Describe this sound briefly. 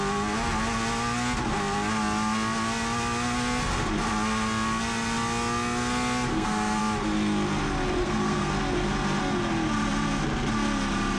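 Holden Commodore race car's V8 engine at racing speed, heard from inside the stripped cabin. The pitch climbs through each gear and drops sharply at every quick upshift.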